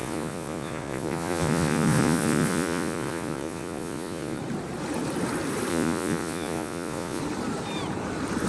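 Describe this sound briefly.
Ocean surf.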